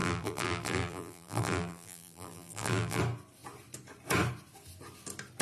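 Large steel tailoring scissors snipping through layered fabric at a seam edge, a series of separate cuts at uneven intervals about a second apart.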